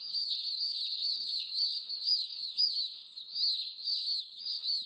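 A brood of day-old Light Brahma chicks peeping nonstop: many high, short, falling cheeps overlapping, several a second.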